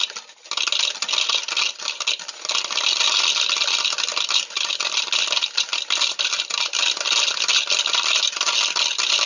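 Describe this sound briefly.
Copper-jacketed Sierra rifle bullets poured from a plastic cup through a narrow plastic funnel into a plastic powder container, a dense clattering rattle of metal on plastic.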